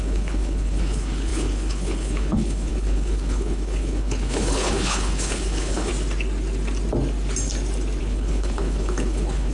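Metal fork clinking and scraping against a ceramic bowl of food while eating, with two sharper clinks a few seconds apart and softer scraping between, over a steady low hum.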